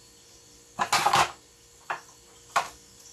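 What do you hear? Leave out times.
Plastic hand-crank vegetable spiralizer cutting a zucchini. First a few separate clicks and knocks as the zucchini is pressed onto the spikes.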